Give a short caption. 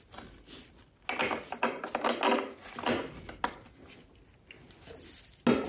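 Hand work on chainsaw parts on a wooden workbench: scattered clicks, knocks and rubbing from parts and tools being handled and set down.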